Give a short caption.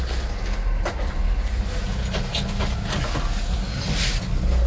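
Honda Acty mini truck's small three-cylinder engine running at low speed as the truck is manoeuvred, heard from inside the cab, with scattered knocks and clicks over the steady low rumble.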